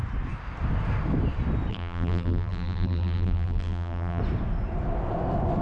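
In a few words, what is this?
ambient noise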